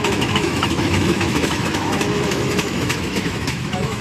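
A children's dragon-shaped mini train ride running round its small circular track, its wheels clacking and rattling over the rail joints.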